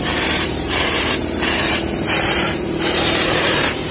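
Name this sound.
paint sprayer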